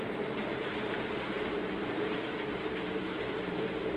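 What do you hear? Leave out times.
CNC router machining melamine-faced particleboard panels, a loud steady mechanical noise of the spindle cutting with the machine running.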